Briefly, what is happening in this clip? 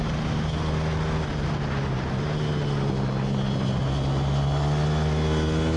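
Pit bike's single-cylinder engine under hard throttle on track, its pitch climbing and falling as the rider accelerates and slows through the corners. A few sudden drops in pitch mark gear changes, over a steady rush of wind.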